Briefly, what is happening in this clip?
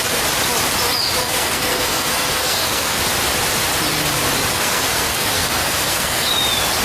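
Outdoor forest ambience.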